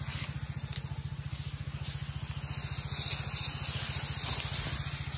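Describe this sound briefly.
Power sprayer spraying herbicide through a hand lance: a steady hiss of spray over the steady low hum of the small pump engine, with short crackles and rustles of vegetation now and then.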